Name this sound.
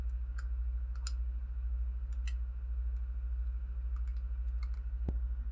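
action figure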